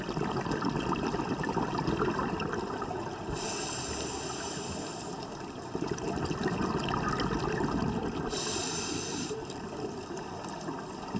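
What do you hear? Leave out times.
Scuba regulator breathing heard underwater.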